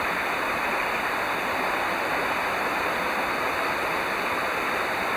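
Steady, even rushing noise with no separate sounds in it, at a constant level throughout.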